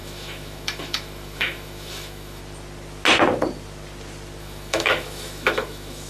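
Pool balls and cue on a pool table: a few light clicks, then one sharp loud knock about halfway through, and two more sharp clicks about a second and a half later as a shot is played.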